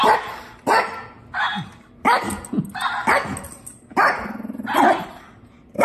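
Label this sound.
dog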